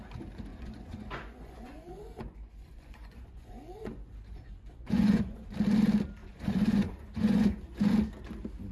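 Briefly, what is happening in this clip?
Consew industrial sewing machine stitching in short bursts, with stops between them, through four layers of heavy 12–16 oz fabric with thick thread.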